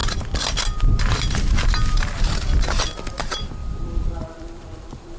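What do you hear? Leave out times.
Small metal hand trowel clinking and scraping against loose stones and gravel, with stones knocking together in sharp clicks.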